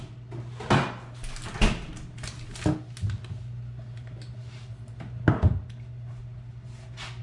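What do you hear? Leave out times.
Refrigerator door opened and shut and food packages taken out and set on a countertop: a series of separate knocks and clatters.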